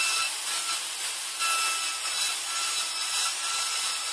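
Robot-held Kress milling motor running at high speed with an end mill cutting into a block. It makes a steady motor whine under the hiss of the cut, and a higher tone comes and goes every second or so as the cutter moves along the material.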